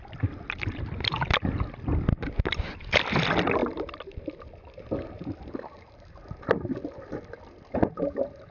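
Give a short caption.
Water sloshing, splashing and gurgling against a camera at the sea surface, with bursts of bubbling as it dips under.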